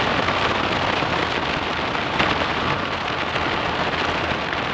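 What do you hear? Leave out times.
BSA A65 Thunderbolt's 650 cc parallel-twin engine running on the move, its note rising several times as it pulls up through the revs, under a heavy rush of wind on the handlebar-mounted camera.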